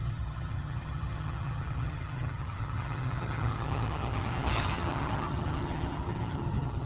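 Loaded Hyundai dump truck's diesel engine running steadily with a low rumble as the truck drives slowly along a dirt track, with a short hiss about four and a half seconds in.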